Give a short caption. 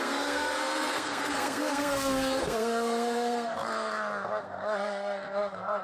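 Rally car engines driven hard as cars pass one after another, the note climbing and dropping sharply through gearshifts and lifts. There are a few brief sharp bursts along the way.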